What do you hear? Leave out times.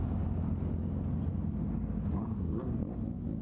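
Motorcycle engines running steadily at highway speed, heard from the rider's seat with heavy wind rush over the microphone.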